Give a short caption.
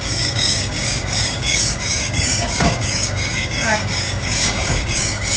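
Steel knife blade stroked back and forth across a 1000-grit whetstone: a steady, even rasp of metal on stone, repeated stroke after stroke.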